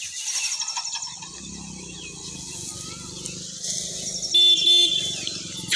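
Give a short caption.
Roadside ambience: a steady high insect drone with scattered bird chirps.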